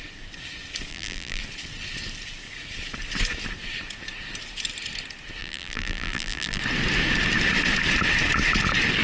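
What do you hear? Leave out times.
Mountain bike riding over a dirt trail: the chain and frame rattling, with sharp clicks and knocks from bumps over a rushing noise.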